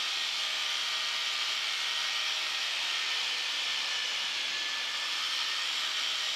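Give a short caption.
Electric sheep shears running steadily as they cut through a ram's wool.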